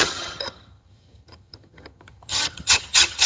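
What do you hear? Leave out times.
Hand driver turning the wraparound handle's bolts into a Stihl MS 650 chainsaw housing: three runs of sharp, quick clicks with short pauses between them.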